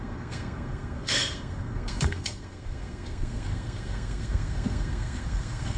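A few sharp kitchen clicks and knocks, likely from a knife and utensils on a plate and pan, over a steady low hum. The loudest knock comes about two seconds in.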